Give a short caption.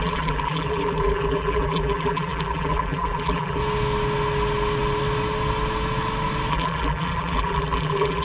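Airflow noise of a sailplane in gliding flight, heard inside the closed cockpit, steady throughout.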